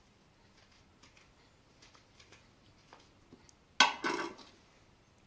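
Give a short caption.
Kitchen handling sounds during food preparation: faint scattered clicks and rustles.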